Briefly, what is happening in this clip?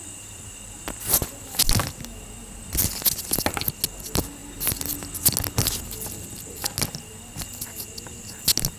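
Hot Wheels blister pack being torn open by hand.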